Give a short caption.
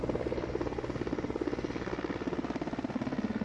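Firefighting helicopter flying close past with a rapid, steady rotor beat.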